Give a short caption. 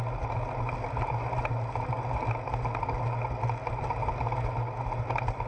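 Steady, loud, muffled rumble of a bicycle rolling along a concrete path, picked up by a camera mounted on its handlebar: tyre and road vibration mixed with wind noise, with no distinct separate events.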